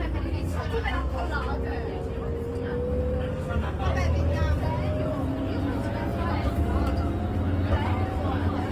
Soundscapes > Urban
On a Bus in Palermo
Palermo Bus, people chatting